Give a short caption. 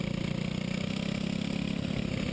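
Racing kart engine running at speed throughout a lap, heard from on board, its revs rising and falling through the corners.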